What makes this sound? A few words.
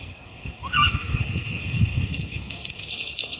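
dog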